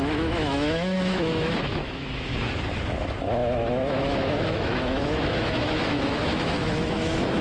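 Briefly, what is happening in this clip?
KTM 150SX two-stroke motocross bike's single-cylinder engine revving hard.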